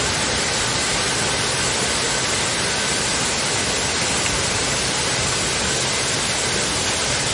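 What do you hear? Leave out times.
Waterfall streaming down a cliff face and cascading over boulders: a steady, even rush of water.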